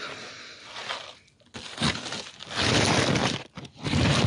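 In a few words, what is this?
food wrapper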